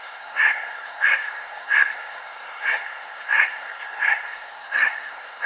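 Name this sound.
duck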